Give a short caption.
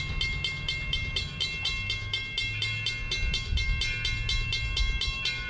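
Railroad grade-crossing bell ringing with fast, even strokes while a passenger train rolls over the track, its wheels making an uneven low rumble with knocks.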